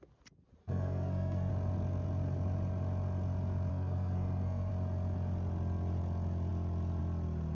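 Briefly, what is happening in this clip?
Small outboard motor of a 2-horsepower boat running at a steady speed, loud.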